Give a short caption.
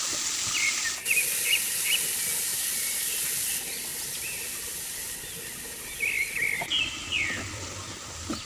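Shredded cabbage and carrot sizzling steadily in hot oil in a frying pan.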